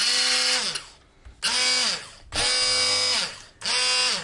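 Electric hand blender's motor switched on in four short bursts, each whirring up in pitch, holding briefly and winding back down. It runs unloaded, with the blade head held in the air out of the water.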